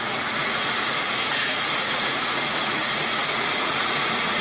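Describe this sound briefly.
Large belt-driven band saw running steadily, its blade cutting lengthwise through a log with a constant loud hiss and drone.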